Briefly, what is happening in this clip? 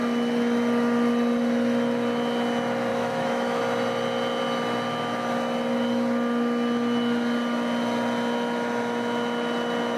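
Howden compressor on a chiller running steadily: a loud, even machine drone with a strong steady hum and a thin high whine above it.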